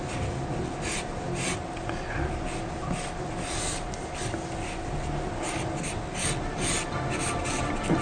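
Charcoal pencil scratching across smooth newsprint in short, irregular sketching strokes, faint, coming quicker in the second half.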